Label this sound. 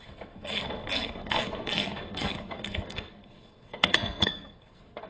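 ratchet wrench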